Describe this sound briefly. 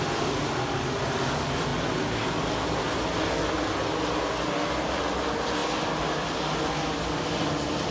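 Many dirt-track race car engines running together as the field circles the oval, loud and steady.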